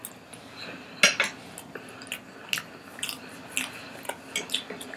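A person chewing a mouthful of food close to the microphone: a string of short, soft, irregular mouth clicks, a few a second.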